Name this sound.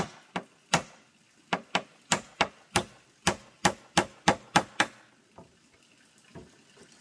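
wood striking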